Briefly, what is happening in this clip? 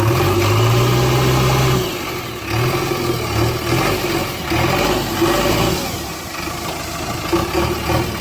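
JCB backhoe loader's diesel engine revving up and dropping back again and again as the front bucket scoops and lifts earth.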